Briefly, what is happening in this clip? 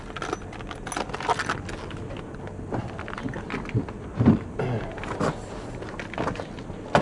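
Plastic snack wrapper crinkling and rustling in a hand.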